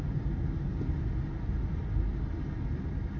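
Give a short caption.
Steady low rumble of a car driving in traffic, engine and tyre noise heard from inside the cabin.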